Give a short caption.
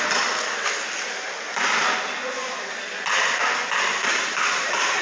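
A ball being hit or bounced in a large, echoing sports hall: several sharp smacks.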